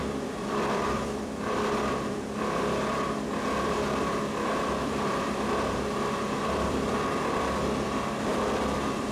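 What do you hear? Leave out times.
Plastic film crushing and washing line running: a loud, steady machine drone with several constant tones and a low throb underneath.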